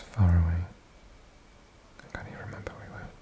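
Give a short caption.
A man's soft whispering voice.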